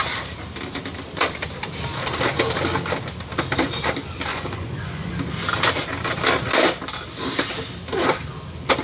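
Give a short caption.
Irregular plastic clicks and knocks from an Epson L210 printer's scanner unit and casing as they are handled and lifted open by hand.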